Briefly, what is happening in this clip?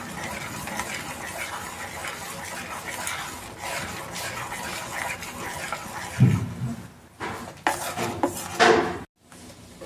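A metal spoon stirring thick, wet mashed squash in a stainless steel pot, scraping through the mixture and clicking against the pot.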